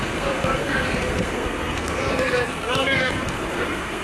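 Footballers' short shouts and calls on a training pitch, over wind noise on the microphone, with a couple of sharp knocks from balls being kicked.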